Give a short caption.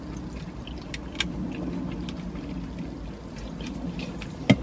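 Steady low rumble of a car idling, heard inside its cabin.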